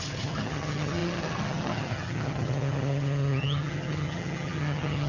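Small off-road SUV's engine running hard under load as it drives through deep mud; the revs climb about two seconds in, hold, and ease off near the end.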